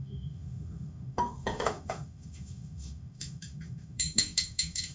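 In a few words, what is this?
egg beating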